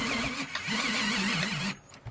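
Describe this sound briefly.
Cordless drill spinning the Honda Pilot's spare-tire winch through the long jack extension bar, lowering the spare tire.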